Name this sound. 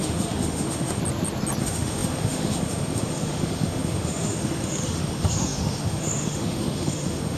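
bird chirps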